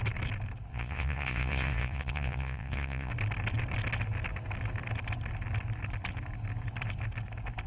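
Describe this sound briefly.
Lancia Stratos's mid-mounted Ferrari Dino V6 running at an easy pace on a rough dirt road, heard from inside the cabin, with frequent sharp clattering knocks over the bumps. The clatter is the right rear shock's cartridge, which has play in its housing and knocks its bottom against the case at each bump.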